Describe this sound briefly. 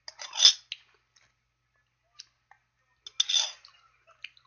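A spoon clinking and scraping in short, scattered bursts as pickled jalapeño slices are eaten from a jar.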